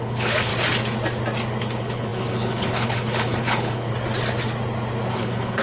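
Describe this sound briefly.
Pechay leaves rustling softly as handfuls are lifted from a steel bowl and dropped into a cooking pot, over a steady low hum.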